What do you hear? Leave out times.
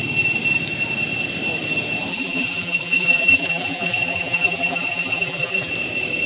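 Insects keep up a continuous high-pitched drone on one steady pitch, over a low, steady background rumble.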